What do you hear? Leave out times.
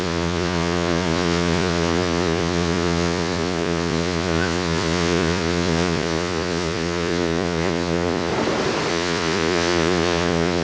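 Steady wind buffeting the microphone over choppy river water, with a low steady engine drone from a passing pusher tug and barge.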